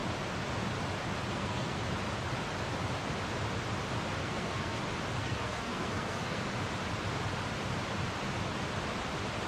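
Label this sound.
river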